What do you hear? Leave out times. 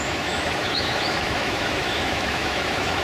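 Steady rush of lake water along an icy, stony shore.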